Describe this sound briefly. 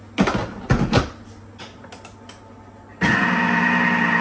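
Vorwerk Thermomix mixing bowl knocked and clicked into place.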